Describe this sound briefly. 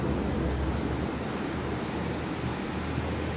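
Shallow river water rushing over rocks and a small step of white water.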